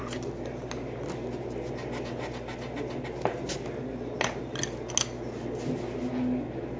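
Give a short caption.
Colored pencils clicking as they are picked up and set down, with light scratching of pencil on paper.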